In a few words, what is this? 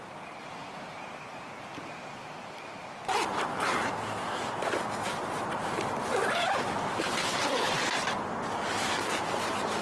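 zipper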